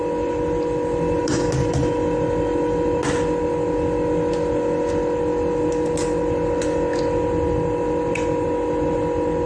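An egg being cracked against a glass bowl: a few sharp taps between about one and a half and three seconds in, then faint clicks as the shell is pulled apart. A steady background hum runs underneath.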